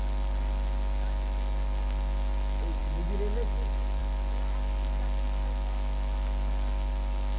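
Steady electrical mains hum with a hiss from the microphone and sound system, unchanging throughout, with a faint brief voice about two and a half seconds in.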